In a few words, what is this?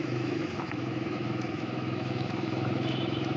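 engine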